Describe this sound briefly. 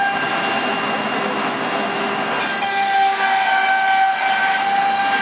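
1325 CNC router's spindle running with a steady high whine while its bit engraves a wooden board, over a rough rushing cutting noise.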